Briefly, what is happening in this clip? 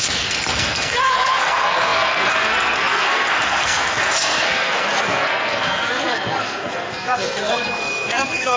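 Echoing activity in a large sports hall: voices, scattered thuds and knocks, and short high squeaks like shoes on a wooden floor.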